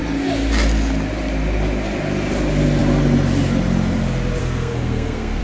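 A motor vehicle's engine humming low and steady, its pitch slowly falling from about one and a half seconds in as it passes.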